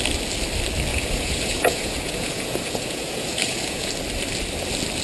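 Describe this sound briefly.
Molten pahoehoe lava from Kīlauea oozing out of a crack in older lava, giving a steady, quiet sizzling crackle with about six sharp pops.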